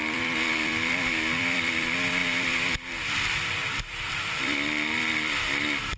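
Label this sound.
dirt bike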